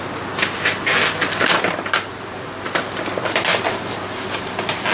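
Paper instruction leaflet being unfolded by hand, crackling and rustling in a series of short bursts, the loudest about three and a half seconds in.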